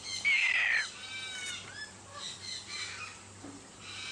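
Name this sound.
cockatoo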